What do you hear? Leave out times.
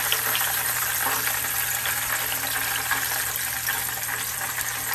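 Hot oil sizzling steadily in a frying pan where a seasoned pork chop is being pan-fried, with fine crackling throughout.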